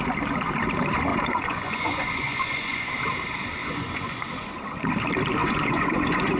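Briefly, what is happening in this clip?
Scuba diver breathing through a regulator, heard underwater through the camera housing.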